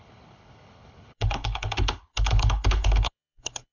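Rapid clicking in two dense bursts of about a second each, starting about one and a half seconds in, then a brief third burst near the end, after a faint hiss.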